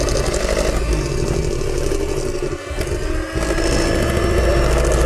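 Wire balloon whisk beating thin kutsinta batter in a stainless steel pan: a steady, fast run of scraping and sloshing as the wires strike the metal.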